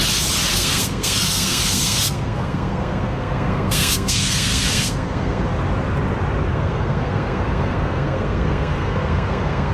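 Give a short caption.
Compressed-air paint spray gun spraying clear coat, a loud steady hiss over a low rumble.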